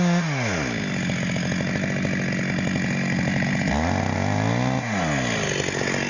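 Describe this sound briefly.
Two-stroke chainsaw cutting into the base of a dead standing tree.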